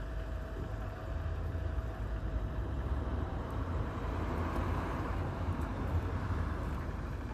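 Steady, low rumbling roar of a forest fire burning in the trees, swelling through the middle.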